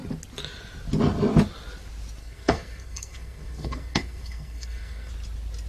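Scattered light clicks and taps of a carbon-fibre quadcopter frame and a plastic cam plate being handled and knocked together, with a sharp click about two and a half seconds in.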